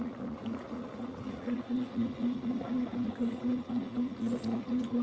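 A steady low hum that pulses about four times a second.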